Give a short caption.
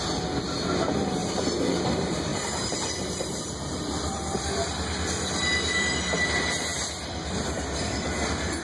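Freight boxcars rolling past close by, their steel wheels squealing against the rail in thin tones that come and go, with a couple of sharp clunks along the way.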